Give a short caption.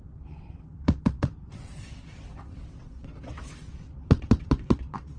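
Hands handling a stiff cardboard board book: clusters of sharp taps and clicks on the thick pages, with rubbing and page-turning sounds between them.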